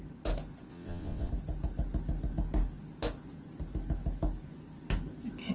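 Small wooden-handled rubber stamp being tapped onto paper to dab ink into a stamped image: a few sharp, irregularly spaced taps with fainter ticks between them.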